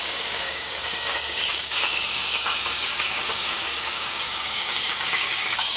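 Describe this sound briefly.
CNC plasma cutter cutting sheet steel: the steady high hiss of the plasma arc and its compressed air, running without a break as the torch follows the cut.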